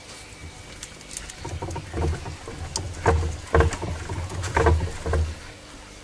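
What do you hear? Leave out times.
Small pet rodents scrabbling about their enclosure.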